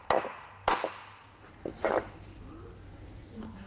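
Hammer striking a wooden block to drive a grease seal into the hub of a trailer disc-brake rotor: three sharp knocks within the first two seconds, the block spreading the blows so the seal goes in straight and seats flush.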